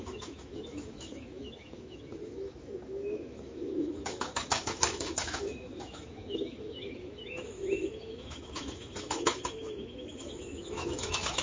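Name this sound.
woodpecker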